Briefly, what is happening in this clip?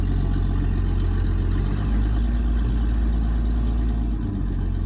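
Old Chevy pickup truck's engine running as the truck is driven a short way and stopped, heard from the truck bed.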